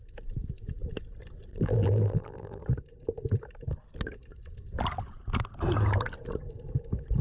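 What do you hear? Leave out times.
Muffled water sloshing and gurgling heard by a camera held just below the surface.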